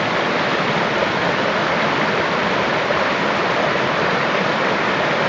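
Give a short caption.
Shallow river rapids rushing over and between boulders: a steady, even wash of flowing water.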